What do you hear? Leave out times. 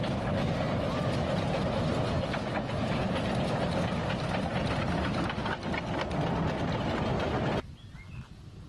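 Henschel Monta 600 mm narrow-gauge steam locomotive giving a short whistle blast.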